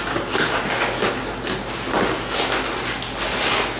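A cardboard product box being opened and its packing handled: a string of short, irregular scrapes and rustles of cardboard flaps and a plastic bag.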